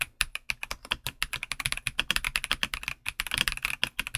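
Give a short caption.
Continuous fast typing on a Drop CSTM80 mechanical keyboard with Gateron Rose Glacier switches and doubleshot PBT keycaps: a dense stream of key clacks, broken by a couple of short pauses.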